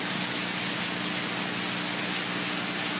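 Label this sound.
static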